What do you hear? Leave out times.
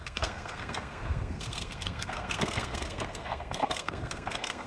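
Nicolai Nucleon 16 downhill mountain bike ridden down a rough trail.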